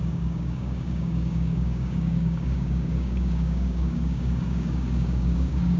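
Motor cruiser's engine running steadily as it passes close by: a low, even drone.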